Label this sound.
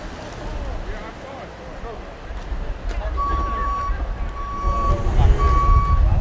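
backup alarm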